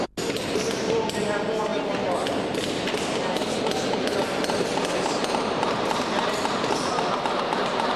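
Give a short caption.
Steady murmur of indistinct voices with light tapping and clinking of hand tools on mosaic stones as workers restore the floor.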